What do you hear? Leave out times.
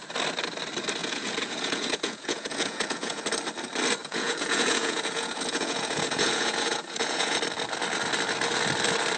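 Dog sled's runners scraping and hissing over snow, with the sled rattling as the team pulls it along.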